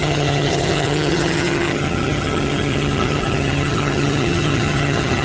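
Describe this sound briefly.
Forklift engine running steadily.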